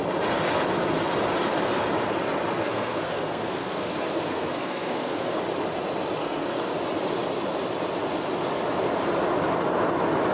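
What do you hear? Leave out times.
Ocean surf.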